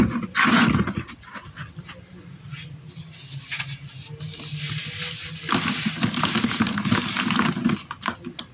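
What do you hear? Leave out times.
Wet sand-and-cement balls crumbled by hand, gritty crumbs rubbing and pattering down into a plastic tub of water, in uneven spells with scattered small clicks.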